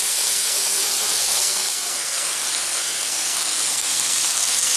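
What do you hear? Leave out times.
N-gauge model trains, among them a 16-car KATO E4 Series Shinkansen 'Max Toki' set, running on a layout: a loud, steady rushing hiss of wheels on rail with a faint motor hum underneath.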